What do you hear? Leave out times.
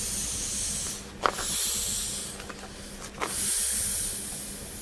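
Air hissing out of an inflatable travel pillow's valve as the pillow is pressed and rolled flat.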